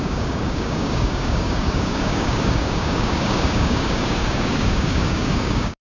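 Ocean surf breaking and washing around the pier pilings, a steady rush, with wind rumbling on the microphone. The sound cuts out for a moment near the end.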